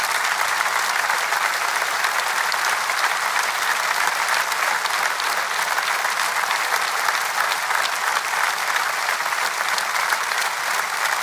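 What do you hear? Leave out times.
Audience applauding: dense, steady clapping that slowly grows fainter.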